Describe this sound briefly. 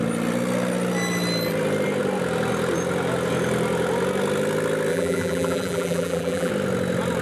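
Rock crawler buggy's engine running at low revs.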